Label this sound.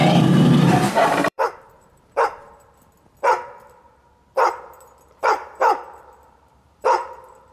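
dog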